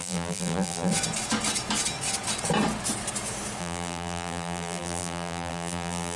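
A lead-test swab scraped and tapped against the inside of a cast iron pot, a run of short scratches and clicks. It stops about three seconds in, leaving a faint low hum.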